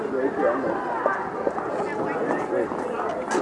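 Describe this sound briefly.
Overlapping chatter of several voices, none clear enough to make out.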